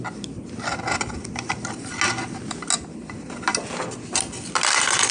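Plastic fraction tiles sliding and clicking against each other and the sides of a clear plastic tray: scattered light clicks, one sharp click about two seconds in, and a quick rattle of clicks near the end.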